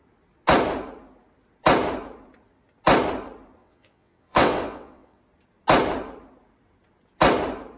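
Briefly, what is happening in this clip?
Compact 9 mm pistol fired one deliberate shot at a time on an indoor range.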